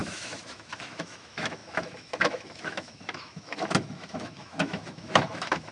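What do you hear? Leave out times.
Plastic side panel and push clips of a UTV being pried loose and handled by hand: irregular clicks, knocks and rattles.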